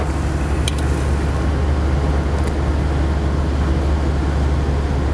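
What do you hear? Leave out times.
A steady low machine hum, with a few light metallic clicks and taps as the jack screws on a tilting four-jaw grinder chuck are loosened and tightened.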